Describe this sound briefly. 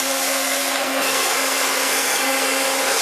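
Manual engine lathe running steadily while a boring bar cuts the bore of a 4140 steel cylinder gland: an even machine hum with a constant low tone under a steady whirr that does not change.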